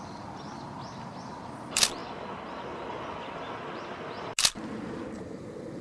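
Single-lens reflex camera shutter firing in two brief continuous-shooting bursts, about two and a half seconds apart, over a steady low background hiss with faint high chirps.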